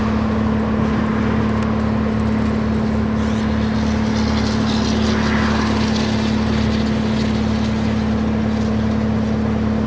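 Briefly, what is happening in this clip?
A motor running steadily and loudly.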